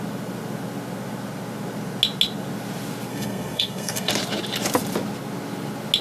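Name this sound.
Geiger counter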